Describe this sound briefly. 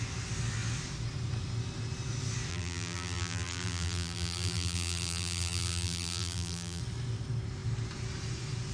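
Steady low mechanical hum.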